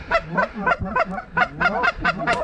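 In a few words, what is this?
goose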